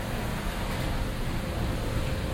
Magdalen Str., Oxford - supermarket, closing time
supermarket, near closing time, clean up, had to ask how the self service cash point works
(Sony D50, OKM2)
Oxford, Oxfordshire, UK